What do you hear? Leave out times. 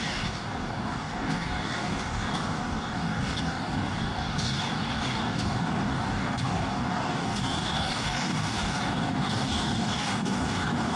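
GWR 4300 class 2-6-0 Mogul steam locomotive No. 5322 running past with its coaches, getting louder as it approaches.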